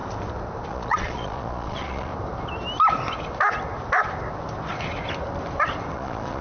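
Six-month-old puppy barking five short, high-pitched barks at a helper's waved burlap tug during protection training.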